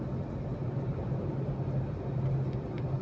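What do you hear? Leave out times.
Steady low background hum and rumble, with a few faint ticks.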